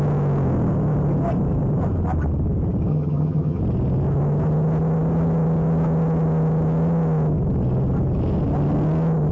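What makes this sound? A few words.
truck engine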